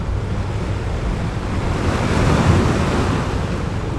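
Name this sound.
sea waves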